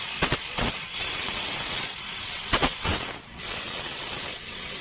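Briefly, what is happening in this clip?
A 6000 W fiber laser cutting machine cutting 5 mm aluminium sheet makes a steady high hiss.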